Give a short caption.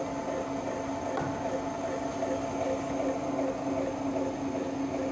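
Challenge MS-5 four-head paper drill's motors running with a steady hum.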